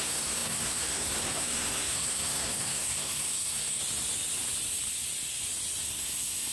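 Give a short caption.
Stovetop pressure cooker whistling: steam forced out past its weighted vent in a loud, steady hiss, the sign that the cooker is up to pressure.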